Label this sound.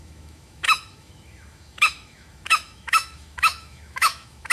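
junglefowl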